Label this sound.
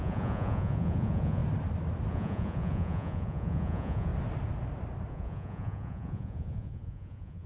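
rumble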